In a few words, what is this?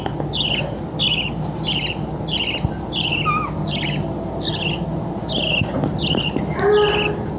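budgie chicks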